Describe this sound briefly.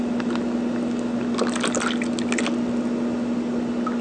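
Melted candle wax poured from a zip-top plastic bag into a plastic container: a faint pour and squish of thick liquid.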